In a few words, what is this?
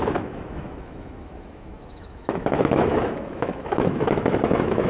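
fireworks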